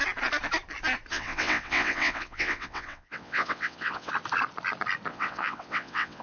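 A large flock of geese calling: a dense chorus of short, overlapping honks. It breaks off abruptly about three seconds in and picks up again.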